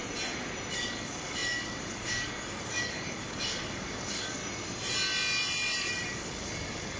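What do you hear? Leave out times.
Five-axis grinding machine fettling a cast engine cylinder head: a steady, loud grinding noise with a high metallic squeal that swells and fades as the wheel works the casting, and regular short clicks.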